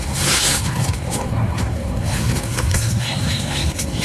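Dry firewood sticks being picked up and handled: a brief scraping rustle about half a second in, followed by scattered small snaps and crackles.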